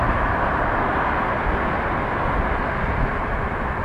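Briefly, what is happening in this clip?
Florida East Coast Railway diesel locomotive approaching with its freight train: a steady rumble of engine and rolling wheels, easing slightly.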